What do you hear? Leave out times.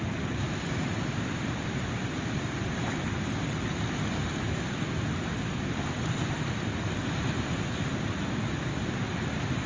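Steady rush of water pouring through a weir's open sluice gates.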